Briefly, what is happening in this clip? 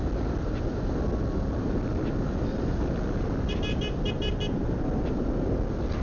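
Motorcycle cruising at steady speed, its engine and the rush of riding loud and unbroken.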